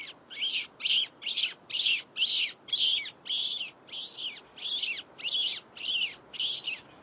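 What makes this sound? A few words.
bird squeaking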